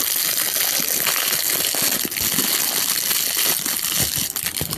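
Clear plastic bag crinkling as it is handled and pulled open to get a small plush toy out. The crackling is continuous and stops near the end.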